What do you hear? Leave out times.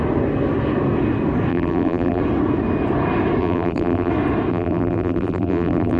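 Airplane flying low overhead, a loud steady engine rumble, with a few light clicks on top.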